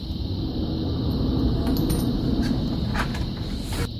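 Handling noise of small parts of a 3D-printer filament cartridge being fitted together by hand: a steady low rumble with a few faint clicks, around two seconds in and again a little after three seconds.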